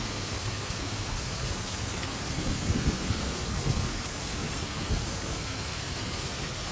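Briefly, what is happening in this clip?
Steady rain falling.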